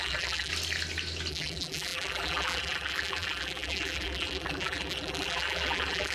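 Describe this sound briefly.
Potato sticks deep-frying in hot oil: a steady, dense sizzle of oil bubbling hard around them, over a low steady hum.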